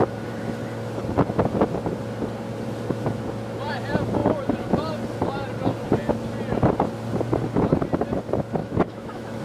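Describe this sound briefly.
Motorboat engine running at a steady pitch under way on a lake, with wind on the microphone and irregular slaps and splashes of water against the hull.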